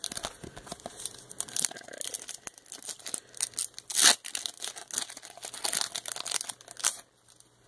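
Foil wrapper of a 1995 Fleer X-Men trading card pack being torn open and crinkled by hand: a quick run of sharp tearing and crackling, loudest about halfway, stopping about seven seconds in.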